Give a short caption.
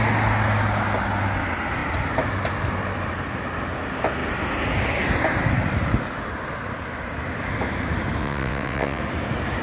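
Road traffic noise during a car drive along a major city road: a steady rush of tyres and engines, with a low engine hum at times and several vehicles swelling up and fading as they pass.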